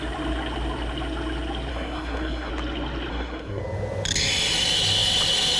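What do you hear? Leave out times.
Sodick wire EDM machine cutting, with its dielectric water flushing and splashing around the wire.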